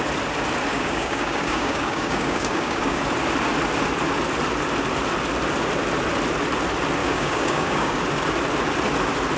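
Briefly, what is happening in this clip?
Steady rain falling, an even hiss that holds without pause or change.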